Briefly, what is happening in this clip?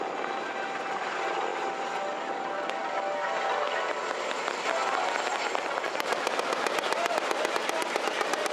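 JGSDF UH-60JA Black Hawk helicopter flying overhead, its rotor and turbine noise steady.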